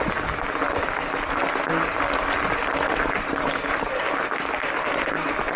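E-mountain bike tyres rolling over a gravel forest track: a steady crunch full of irregular small clicks and crackles from loose stones and grit.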